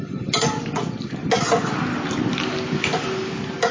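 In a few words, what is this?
ladle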